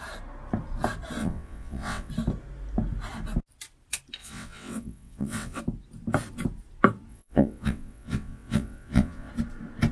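Kitchen knife chopping kumquat on a wooden cutting board: an irregular run of blade knocks on the board, a few a second.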